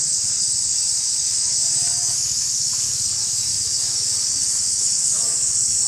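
Steady high-pitched drone of insects in the forest canopy, with a low steady rumble underneath. A few faint short calls sound about two seconds in and near the end.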